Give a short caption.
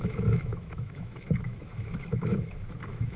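Water slapping and splashing against the hull of a moving kayak.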